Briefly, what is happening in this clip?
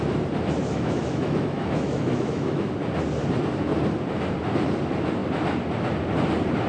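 Electric commuter train crossing a steel bridge, a steady low rumble.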